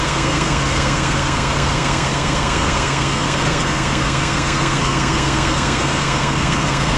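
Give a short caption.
Helicopter in flight: a loud, steady drone of rotor and turbine, with a strong low hum under a broad rushing noise.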